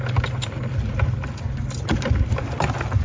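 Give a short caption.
Long metal tongs clicking and scraping against stones and dry soil.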